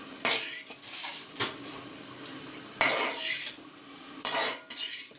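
A metal spoon scraping and clattering against a large metal pan while stir-frying shredded cabbage and vegetables. The scraping strokes are irregular, the longest and loudest about two and a half seconds in.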